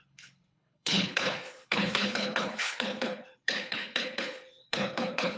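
Hammer tapping repeatedly on a metal part of a railway point machine's friction clutch to drive it home and seat it. There are four bursts of quick strikes, each set carrying a short metallic ring.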